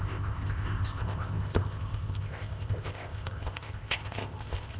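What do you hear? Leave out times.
Dogs moving about and panting over a steady low hum.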